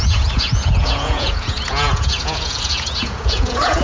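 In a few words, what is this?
rooster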